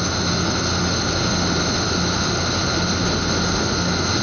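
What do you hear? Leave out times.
Electric locomotive standing at the platform with its cooling blowers and equipment running.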